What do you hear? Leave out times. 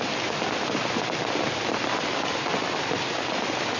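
Steady rain falling on forest foliage, a constant hiss scattered with many separate drop hits.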